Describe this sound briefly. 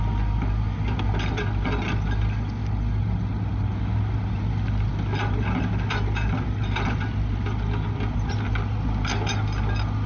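Hitachi crawler excavator's diesel engine running steadily under digging load, with frequent sharp clanks and knocks from the bucket, boom linkage and steel tracks as it digs and swings soil.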